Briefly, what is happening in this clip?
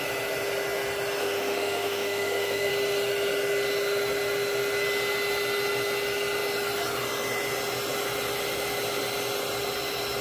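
Handheld electric heat gun switched on and running steadily, its fan blowing with a steady whine, while heating vinyl wrap so it stretches over tight corners. A few faint knocks come from handling.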